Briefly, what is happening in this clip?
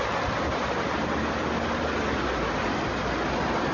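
Steady rushing noise of city street traffic: cars and a van driving past on a multi-lane road.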